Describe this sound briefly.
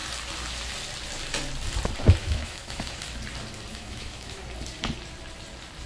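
Food frying in oil in a metal kadai: a steady sizzle with small spatula scrapes and clicks.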